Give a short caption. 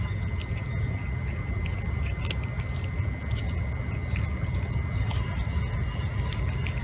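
Cat chewing and gnawing on raw chicken wings: many small, sharp, irregular clicks of teeth and mouth, over a steady low rumble and a faint steady high whine.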